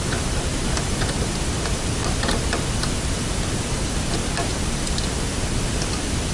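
Scattered light metal clicks and taps of a small screwdriver and Torx screws being fitted into the printer's heatbed and Z-axis brackets. Two sharper clicks stand out, about two and a half and nearly four and a half seconds in, over a steady low hiss.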